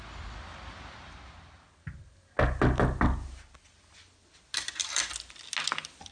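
About four quick, loud knocks on a door. After a pause, a metal door chain lock is slid and rattled as it is unfastened.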